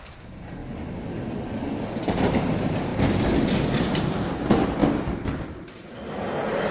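Die-cast Hot Wheels monster trucks rolling and rattling down a plastic track: a continuous clattering with sharp clicks as the wheels knock over the track joints. It builds over the first couple of seconds, dips about six seconds in, then rises again.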